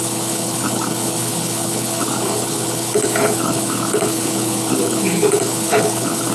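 A few short computer mouse clicks, the first about two and a half seconds in, over a faint steady electrical hum.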